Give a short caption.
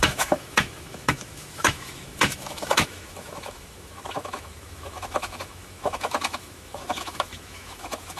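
A knife chopping and cutting into a green bamboo tube.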